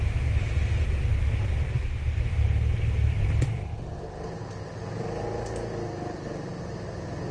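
A motor running with a steady low rumble and hiss, cut off with a click about three and a half seconds in, leaving only faint background noise.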